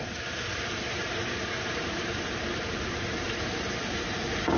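A cup of beef broth poured into a hot cast iron skillet of steak, corn and onion, hissing and sizzling steadily as it hits the pan. A single sharp knock near the end.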